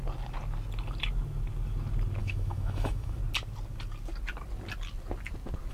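A person chewing a mouthful of instant cup noodles with rice, close-miked: irregular small wet clicks and crunches of chewing over a low steady hum.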